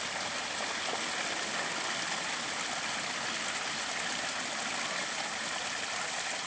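Small garden waterfall: a steady rush of water spilling over stacked stone steps into a pool. It starts and stops abruptly.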